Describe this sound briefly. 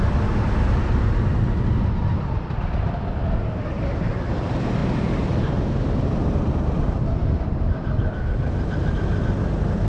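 Sodi RT8 rental kart's engine running hard on track, its revs falling and climbing again and again as it goes through corners.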